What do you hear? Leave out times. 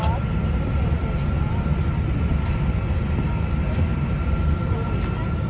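Airliner cabin noise while taxiing: the steady low rumble of the jet engines and rolling airframe, with a thin constant whine over it.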